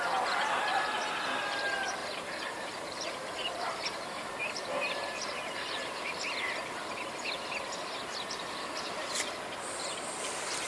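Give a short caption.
Many small birds chirping and calling at once in a morning dawn chorus over a faint steady background hiss.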